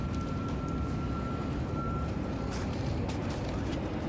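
City street traffic: a steady low rumble with a thin, steady high-pitched whine that cuts off about three seconds in.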